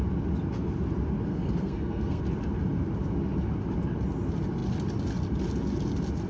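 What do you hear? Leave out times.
Boeing 737-800's CFM56-7B turbofan engines at taxi power, heard from inside the cabin over the wing: a steady, low engine rush that holds even without rising.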